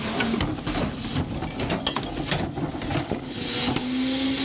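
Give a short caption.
McNeilus rear-loader packer running a compaction cycle. The truck's hydraulic pump whine rises and falls several times as the engine speeds up to drive the blade, amid clanks and scraping of metal and garbage in the hopper.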